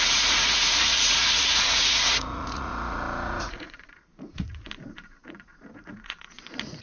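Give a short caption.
Airbrush spraying red paint onto a crankbait's belly.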